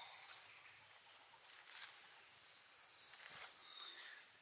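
Loud, steady, high-pitched insect drone that runs unbroken throughout.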